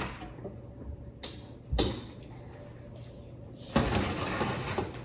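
A stainless wall oven being opened: a few light clicks, a loud knock of the door opening about two seconds in, then about a second of scraping rush as the oven rack is pulled out.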